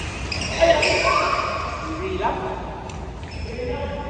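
Badminton play on an indoor court: a sharp crack of a racket striking the shuttlecock, then squeaks of rubber-soled court shoes on the floor, echoing in the hall.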